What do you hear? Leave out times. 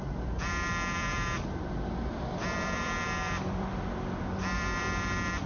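Samsung smartphone in a car dashboard mount ringing with an incoming call.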